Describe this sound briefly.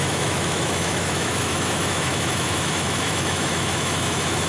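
Cummins QSM11-G4 inline-six diesel engine of a 300 kW standby generator set running steadily at governed generator speed, a loud, even drone with no change in speed.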